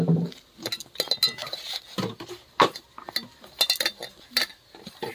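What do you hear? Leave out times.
A hand mixing dry gram flour in a stainless-steel bowl: an irregular run of sharp clinks and taps as the fingers knock against the steel, some ringing briefly.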